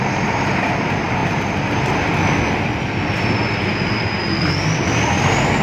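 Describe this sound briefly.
Tracked combine harvester's diesel engine running steadily under load as the machine drives.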